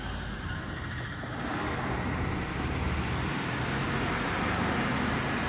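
Steady background rumble and hiss with no distinct events, growing a little louder about two seconds in.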